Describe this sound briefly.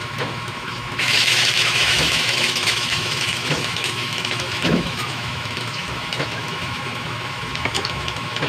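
Malunggay patty batter frying in hot oil in a nonstick pan.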